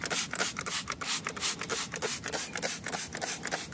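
A rag being rubbed hard over an alloy wheel rim in quick repeated scrubbing strokes, wiping off glass cleaner and dirt before painting.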